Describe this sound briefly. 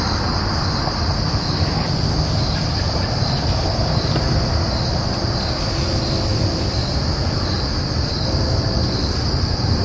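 Insect chorus, a steady high cricket trill with a faint regular pulse, over a low steady background hum.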